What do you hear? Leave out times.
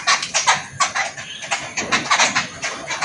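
A flock of babblers calling together: a rapid, overlapping run of short, harsh, squeaky calls from several birds at once.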